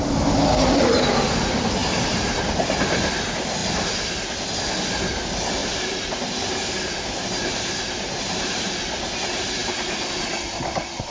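Class 91 electric locomotive and its rake of Mark 4 coaches passing through at speed. It is loudest as the locomotive goes by about a second in, its pitch dropping, then comes the steady rumble and clatter of the coaches' wheels on the track, easing off near the end.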